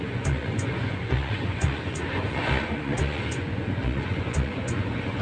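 Running noise of a passenger train heard from inside the coach: a steady low rumble with uneven thumps and rattling.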